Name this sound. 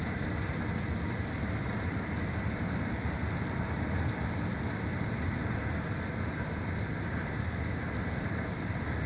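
vehicle interior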